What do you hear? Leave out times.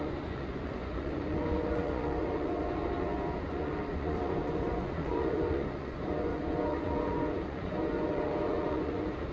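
The Raised Letter K5LA five-chime horn on a P40 locomotive, sounding a series of long and short blasts over the steady rumble and clatter of the moving train.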